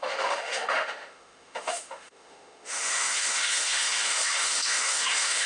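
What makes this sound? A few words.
dish washing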